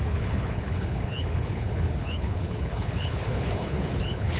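Loaded autorack freight cars rolling past with a steady low rumble, a short high squeak repeating about once a second, and a brief brighter screech near the end.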